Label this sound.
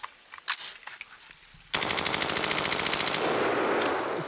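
machine gun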